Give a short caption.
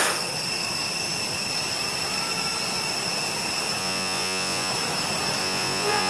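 Steady high-pitched drone of forest insects over a background hiss.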